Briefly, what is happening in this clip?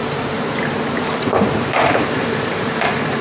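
Onion and spice masala sizzling in oil in a nonstick pan while a wooden spatula stirs it, scraping and knocking against the pan several times, over a faint steady hum.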